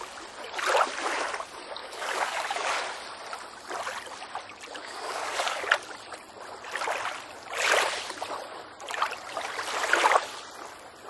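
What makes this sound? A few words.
water waves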